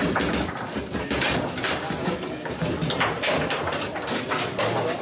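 Table football (foosball) in play: a rapid, irregular run of sharp clacks as the ball is struck by the rod-mounted figures and knocks against the table.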